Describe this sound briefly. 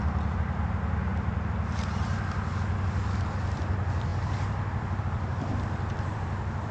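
A motor running steadily with a low, even throbbing hum.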